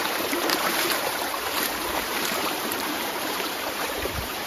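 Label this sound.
stream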